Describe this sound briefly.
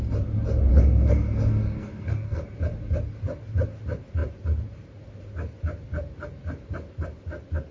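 Paintbrush dabbing short pull-away strokes of acrylic paint onto a stretched canvas.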